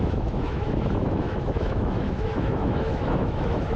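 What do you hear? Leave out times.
Wind rushing over an action camera's microphone on a moving mountain bike, with steady rumble from the ride.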